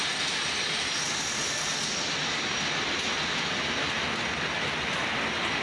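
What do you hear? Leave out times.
Paper bag making machines running: a loud, steady mechanical clatter of rollers, shafts and drive belts.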